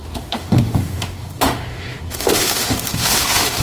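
Several sharp clicks as the plastic latch on a welder's sheet-metal side door is worked and the door swings open, then plastic bags around the coiled welding cables inside crinkling from about halfway on.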